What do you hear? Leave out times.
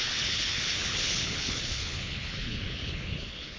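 Wind rushing over an action camera's microphone while skiing, with skis hissing and scraping over packed and choppy snow.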